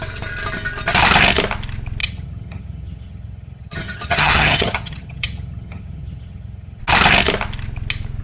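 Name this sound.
crushing objects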